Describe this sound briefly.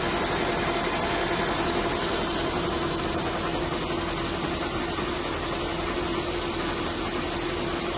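Wishope corn combine harvester running steadily while it unloads shelled corn through its auger spout: an even mechanical drone with one constant hum.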